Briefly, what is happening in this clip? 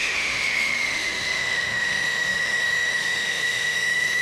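F-16 fighter jet engines running at taxi power: a high, steady whine over a low rumble, the pitch sliding a little.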